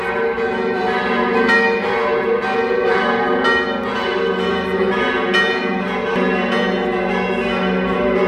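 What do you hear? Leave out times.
Church bells pealing: many strokes coming in quick succession and overlapping into one continuous ringing.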